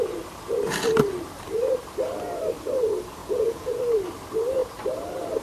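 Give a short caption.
A pigeon cooing: four phrases in a row, each of about five low coos.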